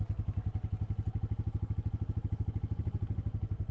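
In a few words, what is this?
motorcycle engine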